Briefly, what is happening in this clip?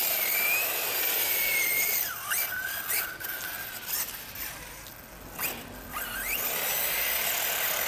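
Motor of an HPI radio-controlled truggy whining as it drives on snow, its high pitch dropping and rising with the throttle several times. A few brief sharp clicks.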